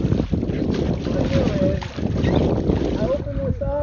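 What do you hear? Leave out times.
Wind rumbling on the microphone over open water, with short snatches of a voice.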